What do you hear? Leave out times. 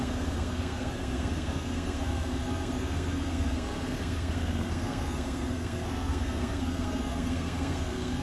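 Steady rumble and low hum inside the VPM RBDe 4/4 I 222 electric railcar, heard in the door vestibule.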